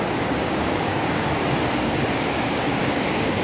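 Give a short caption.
Water rushing fast through a sluice gate whose gate leaf has failed to close and let the rising tide pour through. The rush is loud and steady.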